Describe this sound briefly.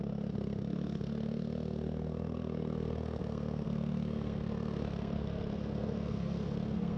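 Small single-cylinder dirt bike engine running hard under a rider.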